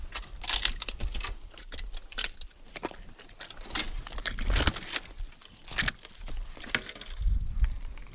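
Dry twigs and dead branches crackling and snapping in irregular clicks as someone steps and pushes through brush, with low thumps of footsteps.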